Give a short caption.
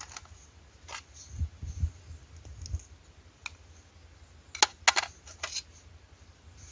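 Small china bowls clinking lightly against a glass bowl and a steel tray as sauces are tipped out and the bowls are set down: a few sharp clicks.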